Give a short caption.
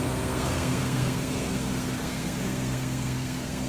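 Pitts aerobatic biplane's engine and propeller running, heard from the open cockpit with wind rushing over the microphone.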